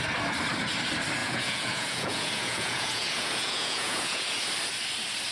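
Narrow-gauge steam locomotive blowing off steam at close range: a steady loud hiss, with a few sharp metallic knocks near the start and one about one and a half seconds in.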